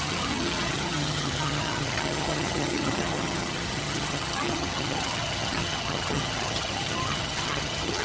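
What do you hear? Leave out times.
People talking in the background outdoors over a steady low rumble.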